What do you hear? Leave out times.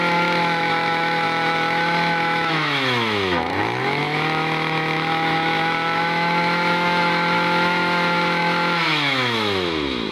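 A small two-stroke engine running at high revs.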